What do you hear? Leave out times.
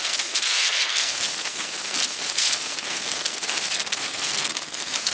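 Dense, scratchy rubbing noise on the helmet camera's microphone, high-pitched and thin.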